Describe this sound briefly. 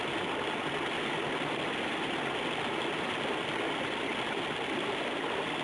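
Mountain stream water rushing and splashing over rocks in small cascades, a steady, even sound.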